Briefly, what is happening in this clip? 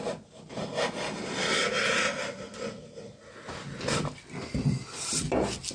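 Wooden box parts rubbing and scraping against each other as they are handled, with several knocks.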